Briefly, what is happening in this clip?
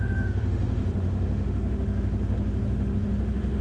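ATV engine running steadily under way on a dirt trail.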